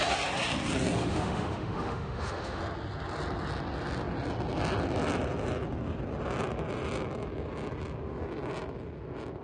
Fighter Jet 5
Celebrations took place in İzmit yesterday (on 25 June) on the 101st anniversary of its liberation during our war of independence against occupying forces. I recorded this fighter jet during its flight with TW Recorder on my iPhone SE 2nd Generation and then extracted some sections where not much except the plane itself was heard.
aeroplane, aircraft, airplane, F-16, F16, fighter, fighter-jet, flight, fly, flyby, flying, jet, military, plane, warplane